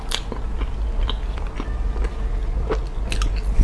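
Close-miked chewing of thick, sticky chocolate lava cake: scattered sharp mouth clicks, with a louder one just before the end, over a steady low hum.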